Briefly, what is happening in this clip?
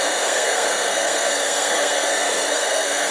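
Embossing heat tool blowing hot air steadily to melt white embossing powder on cardstock, a rush of air with a faint constant whine from its fan.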